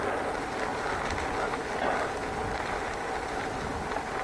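Steady rushing noise with a low rumble, from wind and movement on an action camera's microphone.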